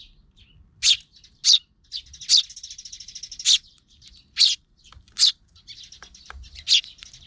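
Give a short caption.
Eurasian tree sparrows chirping.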